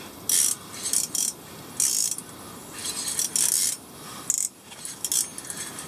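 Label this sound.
fishing gear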